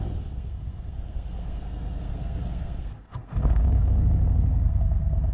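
Harley-Davidson touring motorcycle's V-twin engine running steadily while riding. After a brief dip about three seconds in, a louder steady deep rumble takes over.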